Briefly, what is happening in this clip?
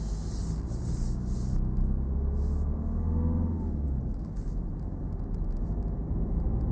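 Car interior noise while driving on a wet road: a steady low engine and tyre rumble.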